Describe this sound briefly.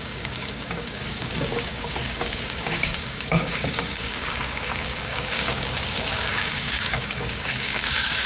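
Gochujang lettuce pancakes with ground pork sizzling steadily in oil in a multi-well nonstick frying pan, with a few sharp clicks and scrapes as a nylon turner and wooden spatula flip them.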